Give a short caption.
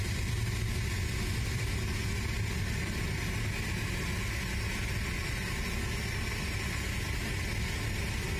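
Aircraft pushback tug's engine running steadily under load while pushing back a Boeing 737-800 on a towbar, heard from inside the tug's cab. It is a deep, even engine sound with a constant high hiss over it.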